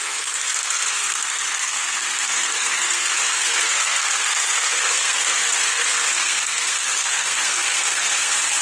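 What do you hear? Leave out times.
Model Seibu 30000 series train running on its track: a steady, high-pitched, hissy running noise from its motor and wheels on the rails.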